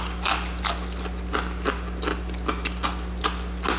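Close-up chewing of crunchy fried chicken breading, a crisp crunch about every third of a second.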